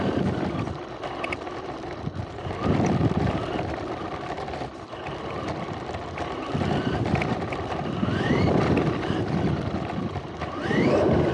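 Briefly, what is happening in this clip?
RC car driving fast over pavement and dirt, heard from a camera riding on the car.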